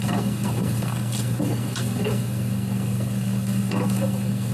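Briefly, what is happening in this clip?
Car's scissor jack being cranked up by hand with its rod handle, the metal handle and jack clicking and knocking at irregular intervals as the car rises, over a steady low hum.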